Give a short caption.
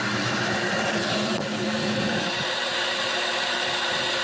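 Grizzly G0704 benchtop milling machine, CNC-converted, running its spindle while a chamfering end mill cuts a circular path in the workpiece under stepper-motor feed.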